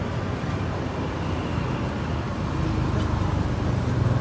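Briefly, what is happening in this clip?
Road traffic: vehicles passing by.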